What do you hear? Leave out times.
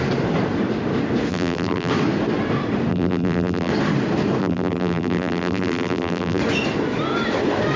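R46 subway train running through the station at speed without stopping, passing close by; a loud, continuous rumble with rapid clatter of the wheels over the rail joints.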